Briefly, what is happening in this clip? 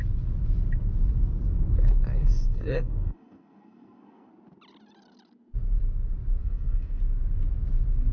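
Steady low rumble of road and tyre noise inside a Tesla Model Y's cabin as the electric car drives through a turn.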